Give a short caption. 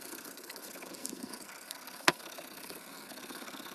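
Red Scotch-Brite pad and cloth rubbing over a forged piston's oily crown to scrub off carbon deposits: many short, irregular scrubbing and wiping strokes.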